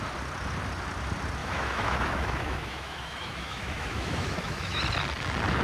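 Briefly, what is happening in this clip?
KTM Duke 200 single-cylinder motorcycle riding at road speed: the engine's low steady running under heavy wind rush.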